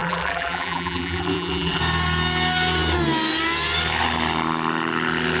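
RC helicopter flying aerobatic stunts: its motor and rotor whine is steady, dips in pitch a little before three seconds in as the rotor is loaded in a manoeuvre, then climbs back.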